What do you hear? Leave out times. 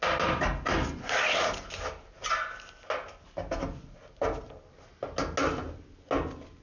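Flathead screwdriver prying open the folded edges of a sheet-metal end cap: irregular scrapes and clicks of the blade on the metal.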